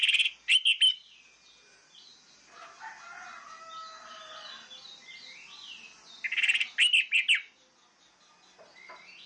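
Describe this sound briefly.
Orange-headed thrush singing.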